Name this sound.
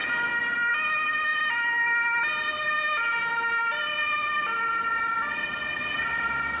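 ambulance siren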